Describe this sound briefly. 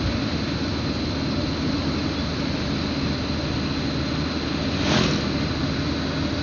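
Steady engine hum and tyre noise from a vehicle driving along a smooth asphalt road.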